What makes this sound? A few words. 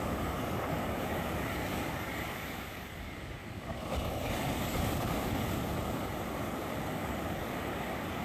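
ocean waves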